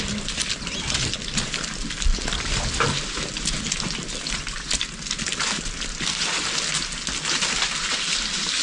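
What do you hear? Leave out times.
Rain falling, a steady dense patter of drops on a surface.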